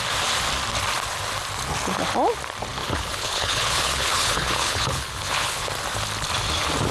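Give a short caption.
Small pasta and chunks of sausage sizzling as they brown in a pot on the hob, stirred now and then: a steady sizzle with a few light clicks of the utensil against the pot.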